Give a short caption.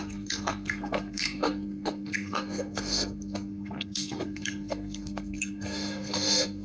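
Close-up chewing and biting of roast chicken and rice, with many short wet smacks and clicks. A steady low hum runs underneath.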